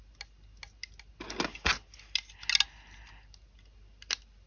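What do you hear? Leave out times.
Plastic building bricks clicking and snapping as they are pressed onto a model, with small rattles of loose bricks. The clicks come scattered and irregular.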